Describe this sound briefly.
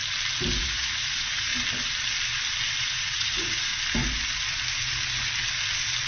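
Chicken pieces frying in their own rendered fat in a metal pan, with no oil added: a steady sizzle.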